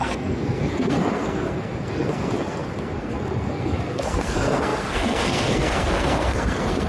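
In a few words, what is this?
wind and waves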